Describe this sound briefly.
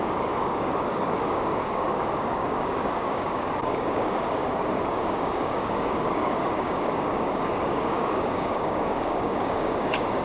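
Fast river current rushing steadily past the bank, with a few faint sharp clicks over it.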